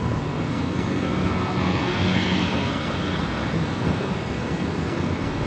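City street traffic: motor scooters and cars passing through a junction, making a steady noise.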